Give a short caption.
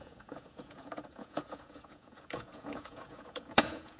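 Plastic wiring-harness connectors being handled and plugged into the back of an instrument cluster: rustling and rattling of plastic and wires, with several sharp clicks spread through.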